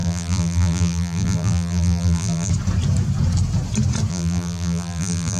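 Long-tailed macaque chewing close by: faint, irregular sharp clicks and smacks, a few to several a second, over a low rumble.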